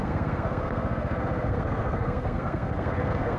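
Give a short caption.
Steady outdoor traffic noise with motorcycle engines running in the distance.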